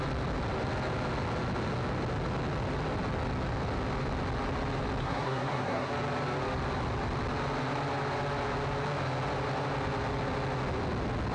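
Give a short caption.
Motor and propellers of a small radio-controlled aircraft, heard from the camera on board: a steady whine with several tones that rise and fall together as the throttle changes, over a constant noisy rush.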